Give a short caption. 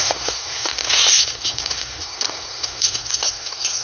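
Insects chirping steadily in the background, over footsteps crunching on gravel and scattered sharp clicks and knocks from handling a metal hitch part and a steel tape measure.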